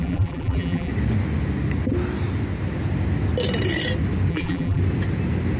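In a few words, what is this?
shaker tin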